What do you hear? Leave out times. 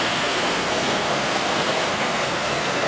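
Water gushing from a large pipe into a concrete tank.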